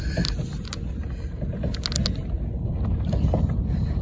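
Pickup truck moving along a rough dirt track, heard from the open bed: a steady low rumble with wind on the phone microphone and scattered knocks and rattles.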